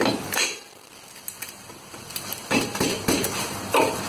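Light metallic clicks and knocks of a drum brake shoe and its return spring being worked into place on the backing plate: two sharp clicks at the start, a quiet second, then four more knocks in the last two seconds.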